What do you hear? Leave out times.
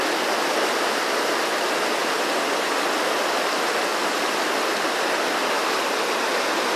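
Fast, shallow river current rushing over rocks in a riffle.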